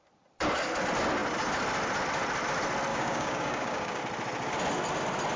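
Sawmill's small gasoline engine started with the key: it catches abruptly about 0.4 seconds in and then runs loudly and steadily.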